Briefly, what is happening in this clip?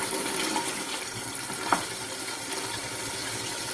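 Mutton frying in ghee and masala in a metal pot, a faint steady sizzle while a wooden spoon stirs it, with a few light clicks of the spoon against the pot. This is the bhuna stage, the meat being browned in the fat.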